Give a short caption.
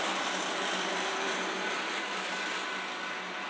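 CN freight train's tank cars rolling past over a level crossing, with the crossing bell ringing.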